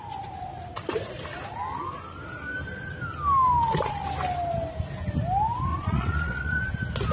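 A siren wailing, its pitch rising and falling in slow sweeps about four seconds apart, with a few sharp clicks over it.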